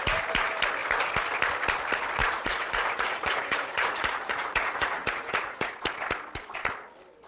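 Audience applauding, with one person's claps close to the microphone standing out as a steady run of loud strokes. The applause fades and dies away about six and a half seconds in.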